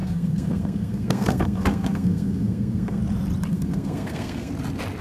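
Steady low drone, like a motor or burner running, with a few faint knocks over it; the drone thins out about three and a half seconds in.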